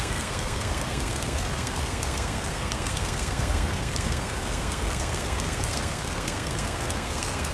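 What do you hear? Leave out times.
Steady rain: an even hiss dotted with many small, sharp drop ticks.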